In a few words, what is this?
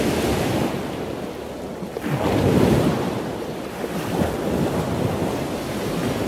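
wind and waves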